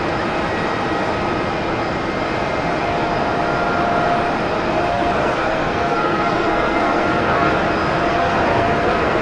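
Boeing 787-8 Dreamliner's GEnx turbofan engines on the takeoff roll: a steady jet rush with a few held fan tones on top, growing slightly louder about three and a half seconds in as the airliner accelerates down the runway.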